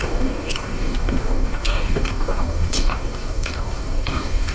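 Close-up eating sounds of a person chewing sushi and poke bowl, with irregular sharp mouth clicks about twice a second.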